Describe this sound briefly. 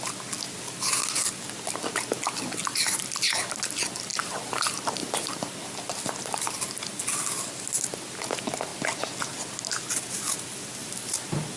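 A beagle biting and crunching pieces of apple, chewing with many irregular sharp crunches.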